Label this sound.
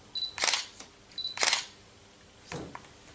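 scissors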